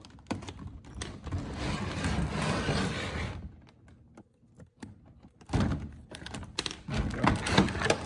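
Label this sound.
plastic packaging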